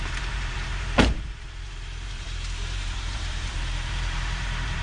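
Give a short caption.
Steady low rumble of a vehicle engine idling.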